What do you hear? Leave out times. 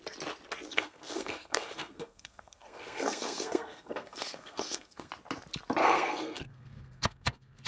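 Close eating sounds, chewing and slurping a spicy braised tofu stew with rice.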